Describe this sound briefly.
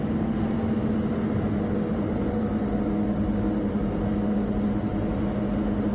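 Steady drone of running diesel machinery in a harbour tug's engine room.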